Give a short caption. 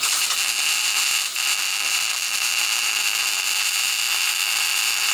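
MIG welder arc crackling as a steel patch bracket is welded overhead onto a car's front shock mount.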